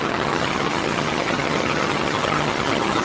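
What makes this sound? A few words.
rain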